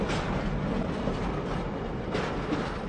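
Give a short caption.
Freight train of loaded container flat wagons rolling past, a steady rumble of wheels on rail with irregular clicks as wheels cross rail joints, slowly getting quieter.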